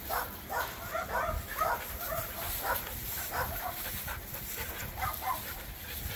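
Several Siberian huskies giving a steady run of short, excited yips and whines, two or three calls a second, as they fixate on something hidden in the flower bed.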